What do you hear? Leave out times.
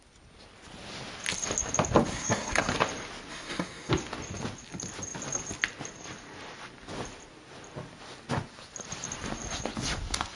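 A cat scuffling about as it plays in bedding and a play tunnel.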